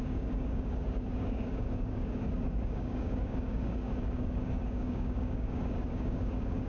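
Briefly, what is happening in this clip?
Car driving noise heard from inside the cabin: a steady road and engine rumble.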